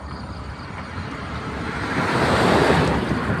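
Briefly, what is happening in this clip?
A broad rushing whoosh over a steady low outdoor rumble.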